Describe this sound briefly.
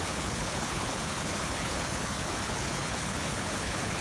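Waterfall: white water pouring down a rocky cascade, a steady full rush of water with no change throughout.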